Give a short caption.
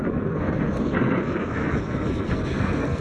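Jet engines of a Boeing 777 airliner as it rolls along the runway: a loud, steady rumble, with wind buffeting the microphone.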